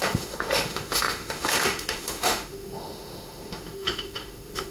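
Small plastic parts of a drum magazine being handled and set down on a wooden workbench: a string of light clicks and knocks over the first two and a half seconds, then a few faint ticks.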